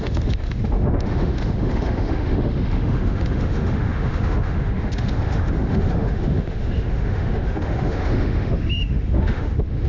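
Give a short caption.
Cube Two15 downhill mountain bike ridden fast down a dirt and gravel track: tyres rumbling over dirt and loose stones, and the bike clattering over bumps, under heavy wind rush on the camera microphone.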